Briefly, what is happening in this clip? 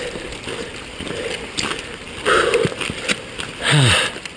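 A hiker walking a dirt-and-rock trail: uneven footsteps and rustling of a backpack and gear close to the camera, with small scattered clicks.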